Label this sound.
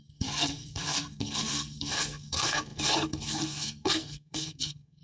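pouring sugar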